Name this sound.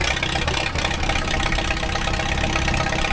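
tractor engine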